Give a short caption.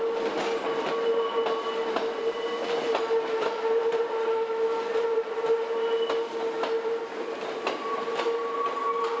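Hankyu 3300 series electric train passing at low speed, its wheels clicking and clattering irregularly over rail joints and points, with a steady tone from the train underneath.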